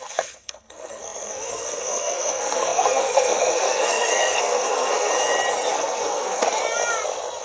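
A few clattering knocks of hard plastic, then a steady engine-like whirring that builds over about two seconds and holds, as an orange plastic toy ladder fire truck is put down and pushed along concrete.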